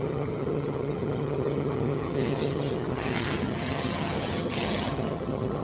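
A steady low mechanical hum, with a soft hiss-like rustle from about two to five seconds in.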